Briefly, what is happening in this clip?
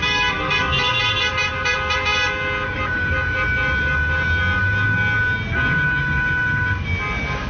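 Car horns honking from a slow-moving convoy of cars.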